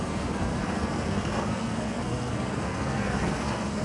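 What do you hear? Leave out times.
Engine of a passenger minibus running at low speed with a steady low hum as the bus crawls through potholes, with traffic noise around it.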